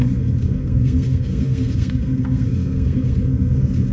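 Steady low rumble with a hum, the loudest sound throughout, and a few faint light clicks of wooden chopsticks against a frying pan as patties are turned.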